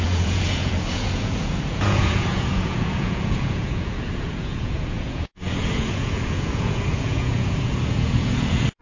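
Steady road traffic noise, a low hum of passing vehicles. It drops out abruptly twice: once about halfway through and once near the end.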